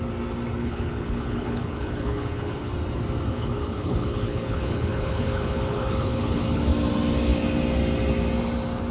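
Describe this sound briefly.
Steady low mechanical hum made of several even tones over a rumble.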